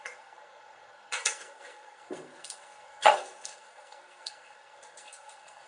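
A few clinks and knocks of small hard objects being handled and set down, the loudest a little past three seconds in, then faint ticks, over a steady room hum.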